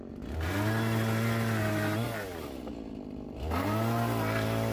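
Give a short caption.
Chainsaw cutting through an old wooden pallet.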